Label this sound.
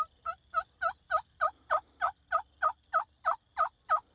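turkey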